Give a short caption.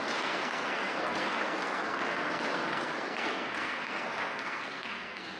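The last of a pipe organ chord dies away.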